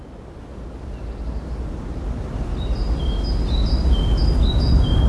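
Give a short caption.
Outdoor ambient noise swelling steadily louder from silence, with a deep rumble underneath.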